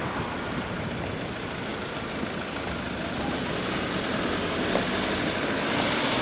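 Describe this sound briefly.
Road traffic.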